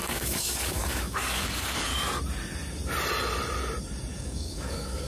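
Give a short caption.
A man breathing heavily.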